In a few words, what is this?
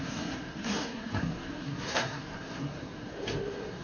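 household noise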